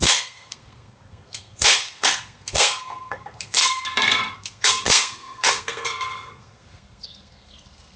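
A Smith & Wesson BB pistol fired about nine times in quick succession, each a sharp pop, stopping about five and a half seconds in. Some shots are followed by a short metallic ring as the BBs strike aluminium soda cans and knock them over.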